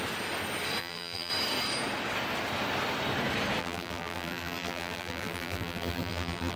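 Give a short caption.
Double-stack intermodal well cars of a freight train rolling past at close range: a steady rumble of steel wheels on rail.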